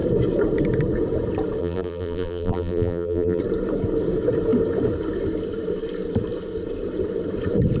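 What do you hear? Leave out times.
Muffled underwater pool noise picked up by a submerged camera: a steady drone with swirling, bubbling water stirred by swimmers' fins, broken by occasional dull knocks.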